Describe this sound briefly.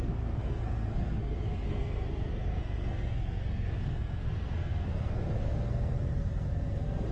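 Wind rushing over a windscreen-mounted camera's microphone on a moving BMW C 400 X scooter, over the steady drone of its single-cylinder engine.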